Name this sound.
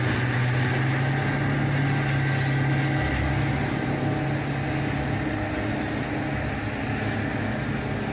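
engine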